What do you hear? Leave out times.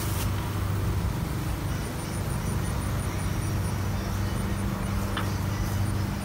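A steady low hum.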